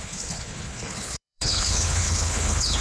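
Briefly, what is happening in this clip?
Outdoor background noise with a steady low rumble.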